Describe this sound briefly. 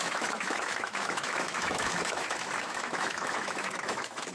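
Audience applauding, many hands clapping together.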